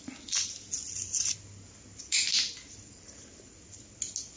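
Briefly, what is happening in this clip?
Fingers cracking and peeling the hard black shell of a horned chestnut (water caltrop): a scattered series of short crackles and snaps.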